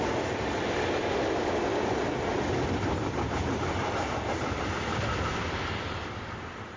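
Freight train wagons, tank cars and covered and open goods wagons, rolling past at speed, their wheels running loudly over the track. Near the end the last wagon goes by and the rumble fades away.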